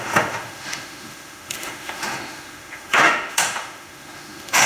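Cleaver chopping crispy fried pork belly on a wooden chopping block: a series of sharp chops, the two hardest about three seconds in and near the end.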